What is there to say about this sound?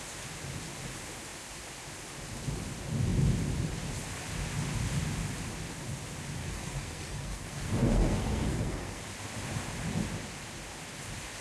Rain Ambience Loopable With Thunder 3 Variation
ambiance, ambient, atmosphere, calm, rain, soft, softrain